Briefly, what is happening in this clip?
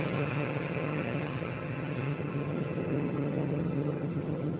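An aircraft passing low overhead.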